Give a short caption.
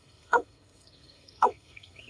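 Watercock calls.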